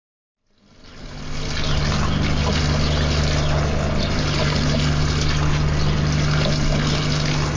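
Water trickling and splashing over stones in a small garden pond waterfall, fading in about half a second in, with a steady low hum underneath.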